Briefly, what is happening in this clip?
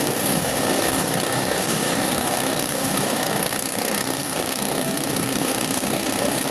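Fordson E27N tractor and the Bamford BL60 baler's own engine running steadily together while the baler picks up and bales straw, with a continuous fast mechanical clatter.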